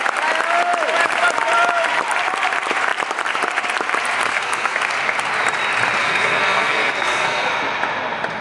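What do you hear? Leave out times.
Badminton doubles play in a large sports hall: sharp racket strikes on the shuttlecock and players' footwork on the court, over a steady background of voices in the hall.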